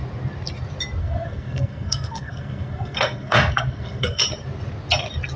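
Glass bowls and dishes clinking at the table: several sharp clinks between about two and a half and five seconds in, the loudest just under three and a half seconds in, with small clicks and ticks between.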